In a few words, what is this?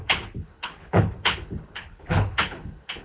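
knocking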